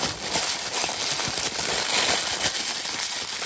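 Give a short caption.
Tissue paper being crumpled and crinkled by hand, in long dense stretches broken by short pauses.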